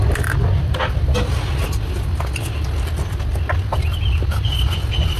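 Small hand trowel scraping and knocking in clumpy soil in a styrofoam box, with a few sharp clicks. A high, wavering bird call sounds in the background near the end.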